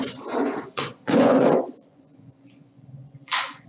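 Loud rustling bumps of microphone handling noise while the webcam or headset is being adjusted: a quick cluster of scrapes and knocks in the first two seconds, the loudest about one and a half seconds in, and one short brush near the end.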